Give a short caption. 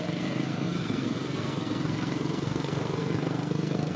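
A small engine running steadily at idle: a low hum with a fast, even pulse.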